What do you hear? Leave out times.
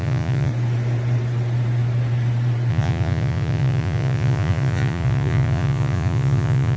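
Car mat washing machine running a wash cycle.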